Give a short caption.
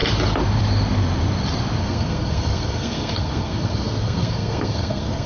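A few scattered light clicks and taps as hands work the wiper motor linkage, trying to fit a new linkage bushing onto its stud.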